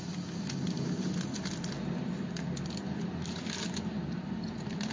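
Steady low background hum with a few faint light ticks and rustles.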